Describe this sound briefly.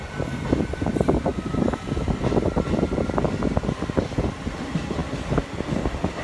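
MEMU electric local train in motion, heard from inside the coach: a rumble of wheels on the track with many small clacks, and a few high steady whines.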